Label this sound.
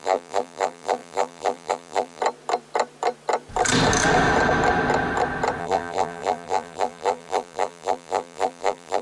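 clock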